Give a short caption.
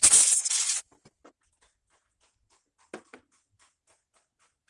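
A brush scrubbing accumulated dirt out of the inside of an opened clothes iron.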